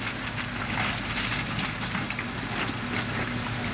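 A Jeep Wrangler's engine runs steadily at low revs as it crawls over loose rock, with scattered short crunches and knocks from the tyres on the stones.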